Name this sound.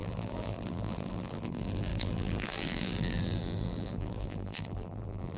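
fishing reel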